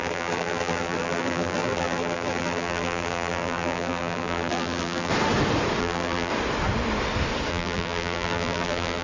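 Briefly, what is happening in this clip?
Sea waves washing onto the shore.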